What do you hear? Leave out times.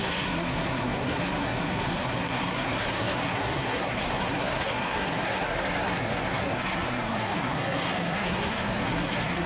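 Steady drone of a semi-truck's diesel engine with road and wind noise, heard inside the cab at highway cruising speed.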